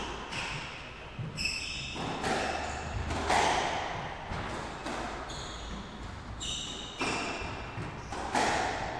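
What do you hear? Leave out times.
Squash rally.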